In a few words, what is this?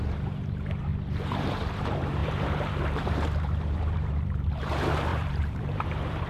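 lake waves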